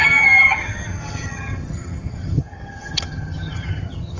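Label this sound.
rooster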